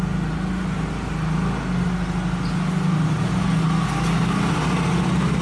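A motor engine running steadily with a low, even hum that slowly grows a little louder.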